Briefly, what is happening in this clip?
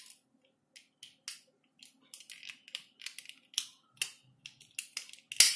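Small plastic parts of a 20 A SPN wall switch clicking and snapping as they are handled and pressed back together by hand, with light scraping between the clicks.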